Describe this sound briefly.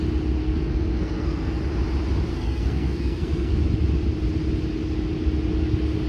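A freight train's locomotive running while the train stands: a steady hum with a low rumble underneath.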